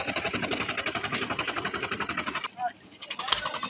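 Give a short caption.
Table-mounted jigsaw (chapaka) cutting curved fretwork shapes in a thin wooden board, its reciprocating blade buzzing in stretches and dropping away several times between cuts.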